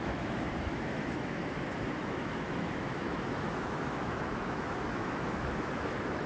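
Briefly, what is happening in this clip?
Niagara River rapids rushing: a steady, even noise of white water.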